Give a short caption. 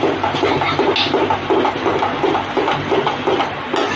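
A spoon stirring thick curdled milk in a metal pan, mixing in almond paste.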